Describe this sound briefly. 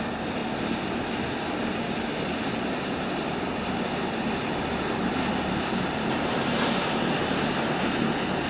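Steady low drone of ship engines passing close.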